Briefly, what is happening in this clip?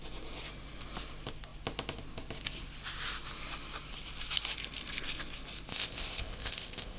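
Origami paper being folded and creased by hand: irregular crinkling and rustling as the multi-layered, stiffening folds are pressed flat.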